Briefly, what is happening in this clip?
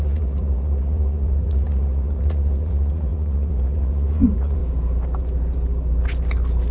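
A person chewing a mouthful of burger, with faint wet mouth clicks now and then, over the steady low hum of a car's idling engine.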